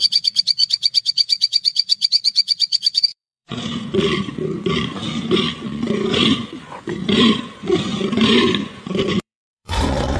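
A sequence of animal calls: first a fast, even high pulsing of about ten pulses a second for over three seconds, then, after a brief dead gap, a deer stag's rough calls repeating about once a second, cut off by another gap before a loud low rumbling starts near the end.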